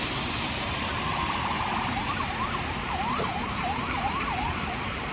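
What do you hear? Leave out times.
City street traffic on rain-wet roads.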